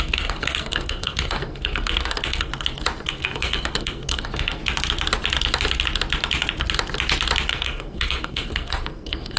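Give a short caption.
Steady typing on a Praxis IM mechanical keyboard with lubed Gateron X linear switches, PBT keycaps and a top-mounted aluminium plate with flex cuts: a dense stream of crisp key clacks, broken now and then by short pauses.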